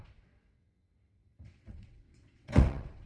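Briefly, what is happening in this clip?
Over-the-range microwave door being swung shut.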